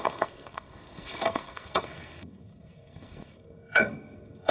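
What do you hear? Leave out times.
Hammer blows ringing on steel at the seized front brake drum of a 1968 Ford F350, knocking it to break it loose. After some faint tool clatter.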